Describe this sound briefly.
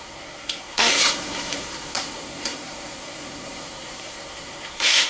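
Light clicks and short scraping rustles from a chicken's claws shifting on a windowsill.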